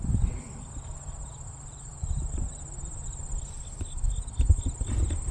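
Insects, crickets or similar, trilling steadily in the prairie grass as a high, finely pulsing drone. Under it run irregular low thumps of footsteps and camera handling.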